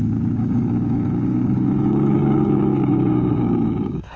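Trapped bobcat giving one long, low, steady growl that stops about four seconds in.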